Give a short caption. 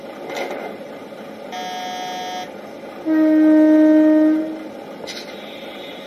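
Model railway sound units playing station and train sounds through a small speaker.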